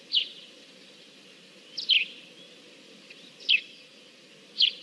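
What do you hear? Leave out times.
Wild songbirds chirping.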